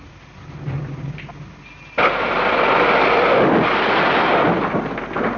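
A sudden loud rumbling rush about two seconds in, lasting about three and a half seconds, after faint low voices.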